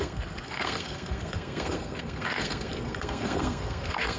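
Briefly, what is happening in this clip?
Ice crunching and shifting inside a large burlap-wrapped clay matka as it is rocked back and forth to freeze kulfi.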